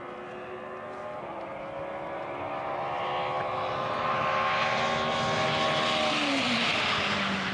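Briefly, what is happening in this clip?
Endurance racing car approaching at speed at night.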